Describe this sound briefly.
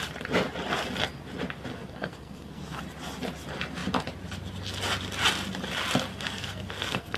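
Hands crushing and crumbling blocks of re-formed gym chalk and loose chalk powder.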